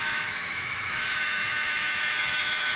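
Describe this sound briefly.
HO-scale DCC-equipped diesel locomotive running on the track under DC power, giving a steady whine made of several high tones that waver up and down.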